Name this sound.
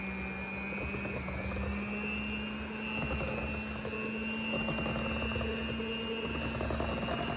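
hand mixer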